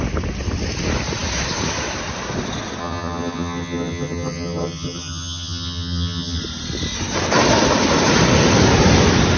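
Ocean surf washing onto a sandy beach, with wind on the microphone and a low steady drone underneath. A wave breaks and the wash swells louder a little past the middle, then eases near the end.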